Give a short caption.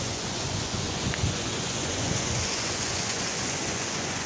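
Small rocky waterfall cascading into a pool: a steady rush of falling water.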